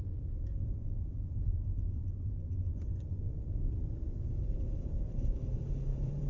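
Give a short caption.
Car driving on a rough road, heard from inside the cabin: engine and tyre rumble.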